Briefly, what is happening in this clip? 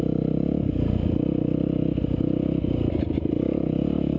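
A 2006 Yamaha YZ250F's 250cc single-cylinder four-stroke engine, heard close up from a handlebar camera, revving up and down over and over as the dirt bike accelerates, shifts and backs off around a motocross track.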